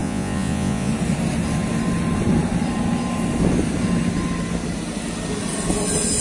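Diesel railcars passing over a level crossing: a steady rumble of engines and wheels on the rails. Wheel squeal sets in near the end.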